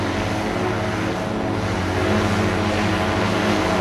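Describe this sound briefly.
Archer eVTOL aircraft in slow, low flight on its twelve electric rotors.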